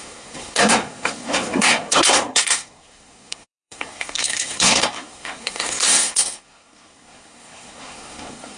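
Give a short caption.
Clinking and rattling of small metal and plastic parts being handled, in irregular bursts of rapid clicks, as the transport-lock fittings are taken off the back of a washing machine.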